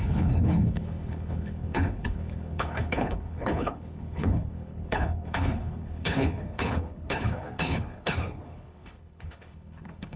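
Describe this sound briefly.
Hammer blows on a rusty metal boat knee resting on a vice, knocking off flakes of rust and scale.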